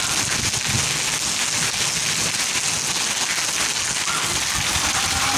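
Steady rain falling and splashing on wet, puddled ground, a dense even patter of drops.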